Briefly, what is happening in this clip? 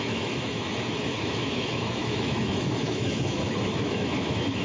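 Express passenger train of red coaches, behind a WAP7 electric locomotive, passing close by at speed: a loud, steady rush of wheels on rail.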